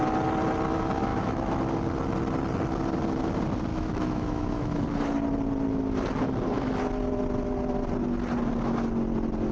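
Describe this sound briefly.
Motorcycle with an 1100 cc engine and an SC-Project exhaust, heard from close to the exhaust, running at a steady cruise.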